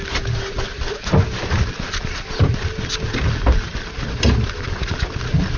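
A boat's engine humming steadily, with a handful of irregular knocks and the rush of water and wind.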